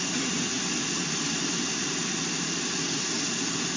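Van engine idling, a steady low hum with no change in pace.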